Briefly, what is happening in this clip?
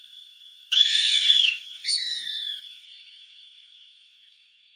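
A hawk calling.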